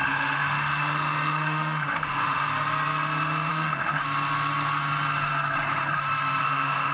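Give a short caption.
Motorcycle engine running steadily at road speed, with wind and road noise; its pitch shifts up or down several times.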